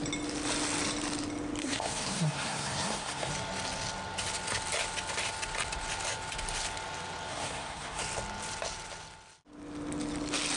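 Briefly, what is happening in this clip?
Disposable plastic gloves crinkling and panko breadcrumbs rustling and crunching as egg-dipped chicken tenderloins are pressed into the crumbs by hand, in short irregular scratchy bursts over a faint steady hum.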